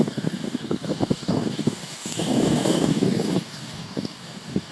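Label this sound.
RC motorcycle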